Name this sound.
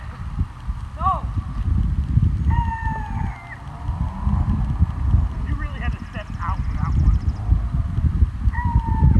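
footsteps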